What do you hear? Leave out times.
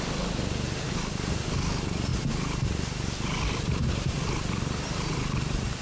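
A tabby cat purring quietly, a low rumble picked up close to the cat.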